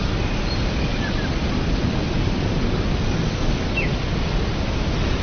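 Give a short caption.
Strong stormy wind rushing steadily, with a few faint, short bird chirps scattered through it.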